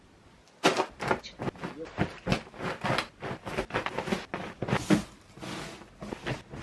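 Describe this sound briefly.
Clothes being handled: fabric and padded jackets rustling and swishing as garments are tossed onto a pile and stuffed into a cardboard box.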